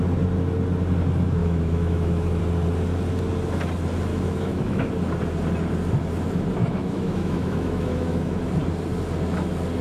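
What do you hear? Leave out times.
Heavy diesel engine of a Volvo crawler excavator running steadily under digging load, with a higher whine coming and going over the deep hum and a few short knocks.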